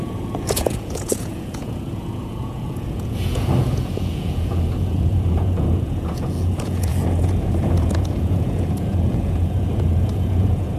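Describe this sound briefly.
Ryko automatic car wash machinery heard from inside the car.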